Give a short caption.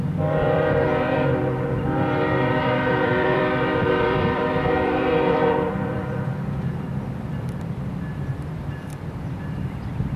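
Diesel freight locomotive's multi-chime air horn sounding the grade-crossing signal: two long blasts, one short and a final long blast, over the low rumble of the locomotives' diesel engines. After the horn stops, the steady engine rumble carries on as the locomotives pass.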